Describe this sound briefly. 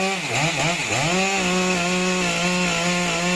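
Stihl MS462 two-stroke chainsaw cutting through stacked firewood.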